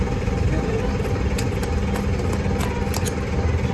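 A steady engine-like hum, as of a motor idling, with a few faint clicks of pliers working a small metal can.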